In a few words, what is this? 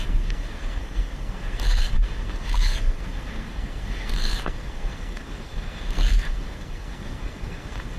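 waves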